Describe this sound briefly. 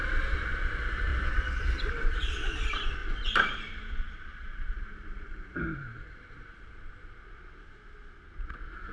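Electric go-kart motor whining at speed, its pitch rising and falling with the throttle, over a low rumble.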